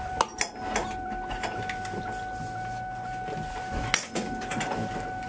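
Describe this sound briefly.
Scattered clicks, clinks and a few sharp knocks of gear being handled inside a car cabin, over a steady thin tone and a low rumble.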